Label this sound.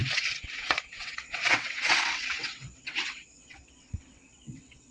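paper money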